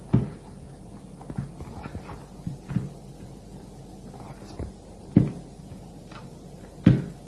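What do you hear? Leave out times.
Pizza dough being kneaded by hand in a plastic bowl: irregular dull thumps and soft squishes as the dough is pressed and folded, a few of them louder.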